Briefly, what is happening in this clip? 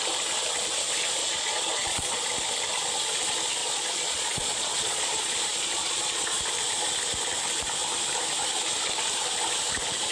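Tap water running steadily, a continuous even rush.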